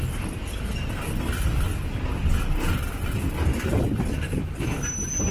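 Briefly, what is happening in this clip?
Tourist road train running slowly along a street, heard from aboard an open carriage: a steady low rumble with irregular knocks.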